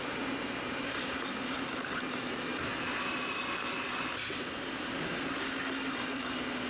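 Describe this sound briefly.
Steady machine-shop noise from running machinery: a constant hum over an even rushing noise.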